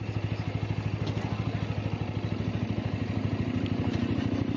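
Motorcycle engine running at low revs with a fast, even pulse as the bike crawls over a loose stony track. A sharp click, likely a stone, near the end.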